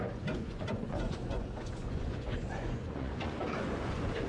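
Steady low engine rumble of a sportfishing boat, with scattered knocks and clicks on deck.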